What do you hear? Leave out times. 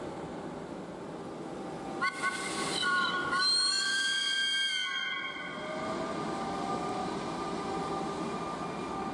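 Trains running through a railway station with a steady low drone.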